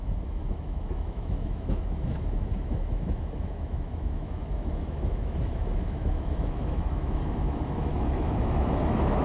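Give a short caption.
High Speed Train (InterCity 125) rolling past along the platform: a steady rumble of Mark 3 coach wheels on the rails.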